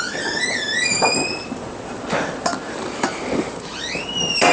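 Enamel kettle handled and set down on a gas stove's grate, with a few sharp metal clanks near the end. Earlier, soft clicks and a short, faint, rising squeak.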